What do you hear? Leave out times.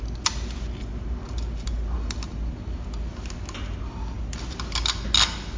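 Small clicks and taps of hands working thread through the guides of a Juki MO-6700DA serger during threading.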